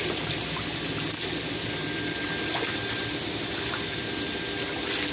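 Steady trickling and sloshing of shallow pond water, with a faint steady hum underneath.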